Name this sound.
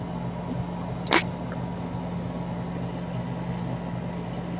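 click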